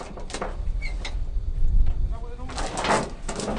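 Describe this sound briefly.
A diesel engine running steadily.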